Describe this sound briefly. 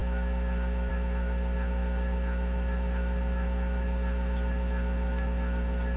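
Steady low electrical mains hum.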